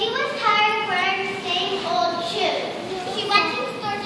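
A young child speaking in a high voice, in two phrases with a short pause between them.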